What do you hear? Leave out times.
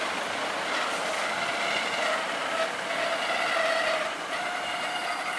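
A diesel multiple unit rolls past with a steady rumble of wheels and engines.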